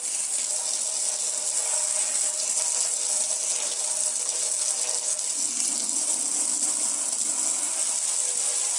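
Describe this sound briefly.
A water jet spraying hard onto a metal gas grill, hissing and splashing steadily as it runs off onto concrete, with a steady mechanical hum of a few tones underneath.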